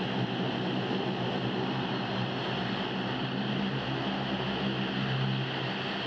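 Bombardier Dash 8 Q400's two Pratt & Whitney PW150A turboprop engines running at low power as the aircraft turns on the runway: a steady propeller drone with low humming tones and a higher whine over it.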